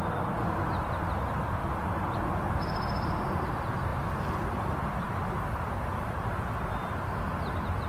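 Steady outdoor background hum with a few faint, brief high bird chirps, and a short high trill about three seconds in.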